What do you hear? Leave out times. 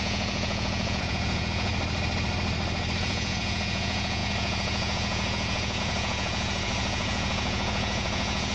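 Band sawmill running steadily with its blade cutting lengthwise through a kenanga (ylang-ylang) log: a constant machine drone with a dense hiss of sawing on top.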